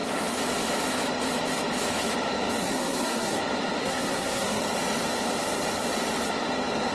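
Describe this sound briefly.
Airbrush spraying thinned acrylic paint in repeated short passes, its air hiss starting and stopping many times, over the steady drone of a fan.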